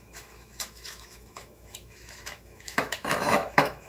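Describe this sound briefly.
Metal kitchen tongs clicking and scraping on a tile floor and rattling small paper bins as they grab one and tip it into another: an irregular string of sharp clicks and short scrapes.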